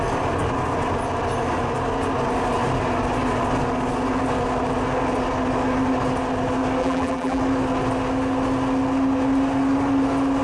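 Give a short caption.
Scania bus heard from inside at the front while it cruises along a concrete guided busway: a steady rumble from the tyres and the running gear, with a drivetrain whine that rises slowly in pitch.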